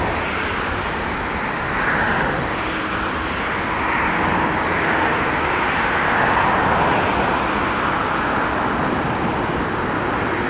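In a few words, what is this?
jet engine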